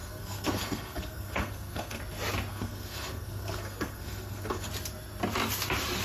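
Scattered light clicks and knocks of kitchen utensils and dishes being handled on a countertop, the sharpest right at the start, over a faint steady low hum.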